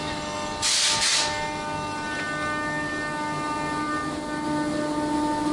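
Train pulling out of a station: two short, loud hisses about half a second in, then a steady hum of several held tones that slowly grows louder.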